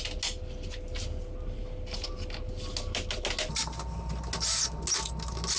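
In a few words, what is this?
cordless drill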